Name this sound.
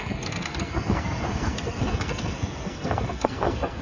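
road traffic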